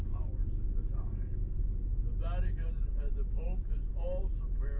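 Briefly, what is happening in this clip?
Steady low rumble of a moving vehicle's engine and road noise, with a voice talking indistinctly over it.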